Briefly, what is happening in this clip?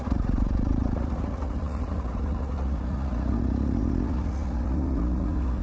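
BMW GS Adventure motorcycle's boxer-twin engine running under way on a dirt trail.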